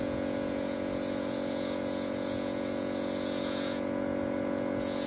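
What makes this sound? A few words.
machinery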